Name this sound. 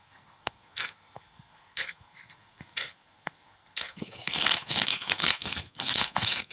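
clock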